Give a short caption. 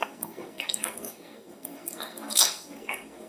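Close-miked chewing of handfuls of rice and fish curry eaten by hand, with many irregular sharp wet mouth clicks.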